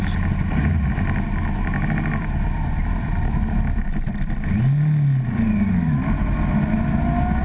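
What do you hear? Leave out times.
Sport motorcycle engine heard from a handlebar-mounted camera.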